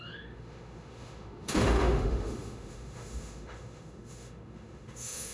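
A large sheet-aluminium sign blank flexing as it is handled, giving one loud bang about one and a half seconds in that dies away over about a second, with faint squeaks and rustling around it.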